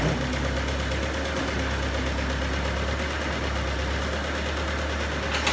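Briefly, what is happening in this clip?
Kubota 2.2-litre diesel engine of a Bobcat 753 skid-steer idling steadily just after a cold start, running on oil unchanged for more than eight years and clogged filters.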